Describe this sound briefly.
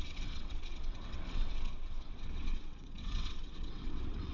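Mountain bike rolling fast down a packed-dirt trail, heard from a camera on the bike: a steady rumble and rattle from the tyres and frame, with sharp clacks as it hits bumps, the loudest three spread through the run.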